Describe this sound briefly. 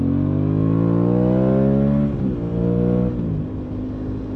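Aprilia Tuono 660's parallel-twin engine under way.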